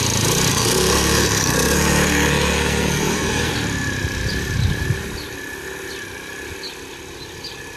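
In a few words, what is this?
scooter engine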